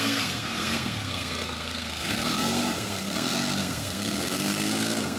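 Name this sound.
engine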